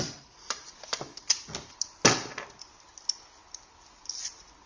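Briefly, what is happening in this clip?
Irregular clicks and knocks of hands and tools working on parts in a car's engine bay.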